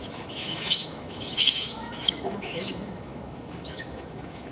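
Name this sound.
animal call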